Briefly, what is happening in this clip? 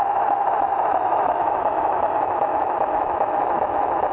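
Recorded diesel railcar engine sound from a DALLEE sound card, played through the model railcar's small speaker, running steadily with a rattling engine note.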